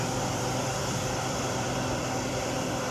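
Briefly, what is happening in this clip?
John Deere combine harvester running as it harvests dry corn.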